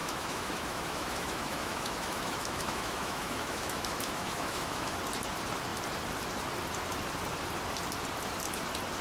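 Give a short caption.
Recorded rain falling steadily: an even hiss with scattered sharp drop ticks, unchanging in level throughout.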